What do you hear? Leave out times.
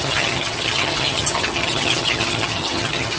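Marinated chicken pieces deep-frying in hot oil in a kadai: a steady sizzling hiss with scattered crackles as more pieces are dropped into the oil by hand.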